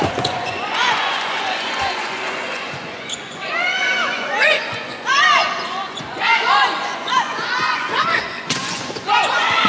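Indoor volleyball rally: sharp hits of the ball at the start and again near the end, with athletic shoes squeaking on the court floor in quick clusters through the middle.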